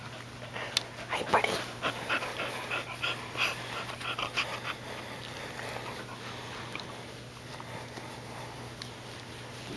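Keeshond panting right at the microphone, short quick breaths about four a second for a few seconds, then fading, with rustling as his fur brushes the phone.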